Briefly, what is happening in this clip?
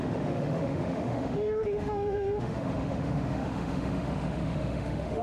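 Voices of people talking close by, over a steady low drone.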